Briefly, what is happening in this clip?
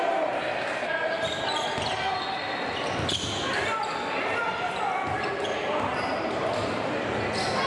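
Live sound of a basketball game in a gym: the ball bouncing, sneakers squeaking on the hardwood, and crowd and player voices echoing in the hall.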